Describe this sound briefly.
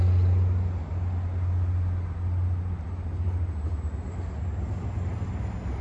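MBTA F40PH-3C diesel locomotive passing close beneath with its engine drone.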